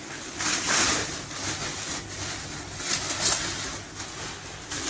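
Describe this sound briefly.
Thin plastic bags rustling and crinkling in repeated handfuls as naan flatbreads are packed into them.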